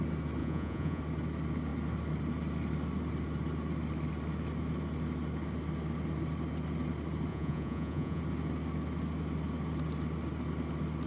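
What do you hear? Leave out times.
Rice combine harvester running steadily while cutting standing rice: a constant engine and threshing-machinery drone with a steady high whine.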